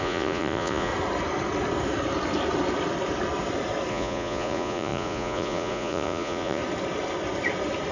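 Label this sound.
blow torch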